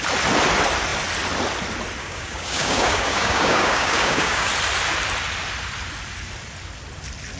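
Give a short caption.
Small sea waves washing up a gravel beach and draining back.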